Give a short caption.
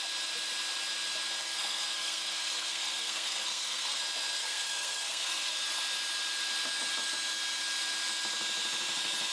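Electric drill running at a steady speed, spinning a stainless steel Cyklone paddle mixer in a tin of water-based paint that had separated completely, stirring it back to usable paint.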